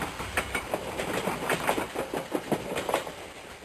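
Train running on rails: a steady rumble with irregular sharp clicks of the wheels over rail joints, fading out near the end.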